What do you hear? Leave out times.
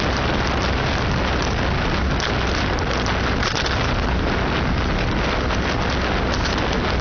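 Loud, steady wind noise on the microphone from a 2006 Baja SC50 moped being ridden at a steady speed, with the moped's small engine running underneath.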